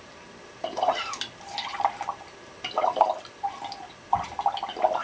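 Air puffed from the cheeks through drinking straws into cups of water, bubbling in a series of short bursts that begin about half a second in. This is the cheek-puff exercise used to learn circular breathing for the clarinet.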